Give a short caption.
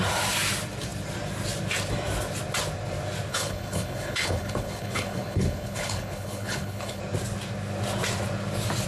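Bread dough being kneaded by gloved hands on a floured worktop.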